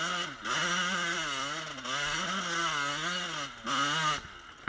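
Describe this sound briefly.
1986 Kawasaki KX125's two-stroke single-cylinder engine revving up and down over and over as the bike is ridden.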